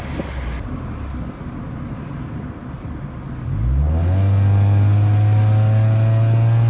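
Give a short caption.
Honda Civic 1.6's four-cylinder engine through a Varex valved aftermarket exhaust, heard from inside the cabin under hard acceleration.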